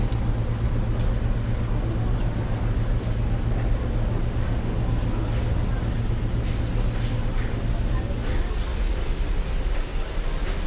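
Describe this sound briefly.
Car ferry's engines running on board in a steady low drone.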